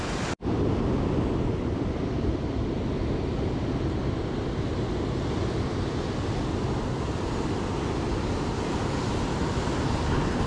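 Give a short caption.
Heavy Pacific surf breaking and washing over rocks, a steady rushing wash with wind on the microphone.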